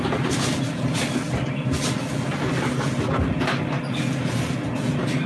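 Air fryer running with a steady hum while cooking bacon, with a few knocks and clatters, the loudest about three seconds in.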